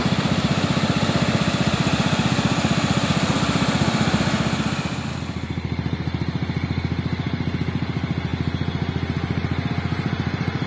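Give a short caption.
Diesel engines of Sinotruk Hohan dump trucks running steadily.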